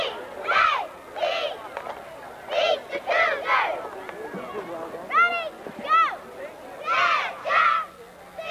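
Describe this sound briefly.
Young cheerleaders shouting a cheer together.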